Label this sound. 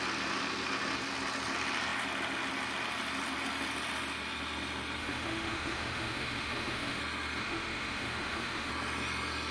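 drill press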